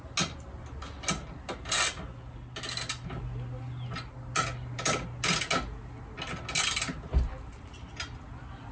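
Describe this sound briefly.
Hand ratchet clicking in short, irregular runs as the side-step's mounting bolts are tightened from underneath.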